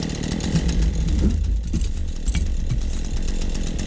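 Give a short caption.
Stihl two-stroke chainsaw cutting rounds from a felled maple log.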